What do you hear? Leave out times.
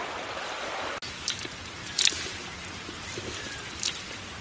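Hands splashing and sloshing in shallow stream water while feeling among the reeds for freshwater crayfish, with scattered sharp splashes and knocks over the steady trickle of the stream.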